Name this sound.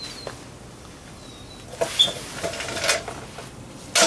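brake caliper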